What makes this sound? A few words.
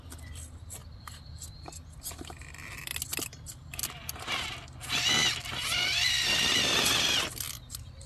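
RC crawler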